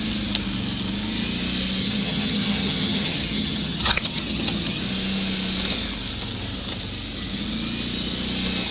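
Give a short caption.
Quad (ATV) engine running while riding, its pitch rising and falling with the throttle.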